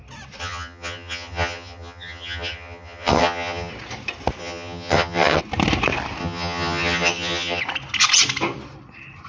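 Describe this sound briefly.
Budgerigars chattering.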